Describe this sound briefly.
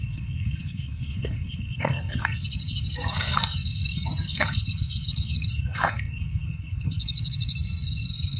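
Crickets trilling in a fast pulsing chirr that stops and starts in long stretches, over a steady low rumble.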